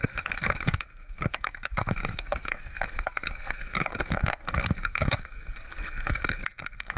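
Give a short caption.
Mountain bike clattering and rattling over a rough dirt singletrack on a downhill run, a dense, irregular stream of knocks and jolts over steady rushing noise.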